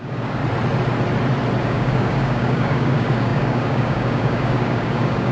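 A brief crackle of handling noise, then a steady low rumbling hum with a hiss over it, like a machine or vehicle running.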